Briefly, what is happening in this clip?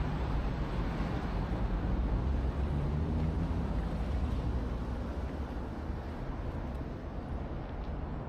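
City road traffic.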